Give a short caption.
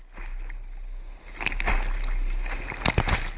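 Big-water whitewater rapids of the Rio Grande at high flow, rushing and crashing. A kayak punches through the waves, and water splashes and washes over a bow-mounted action camera in irregular loud surges.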